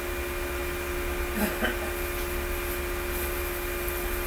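Steady low electrical hum with a constant higher tone over it, and a faint short sound about one and a half seconds in.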